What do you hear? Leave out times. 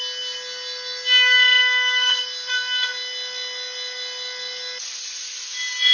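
A few light clicks as the workpiece is clamped.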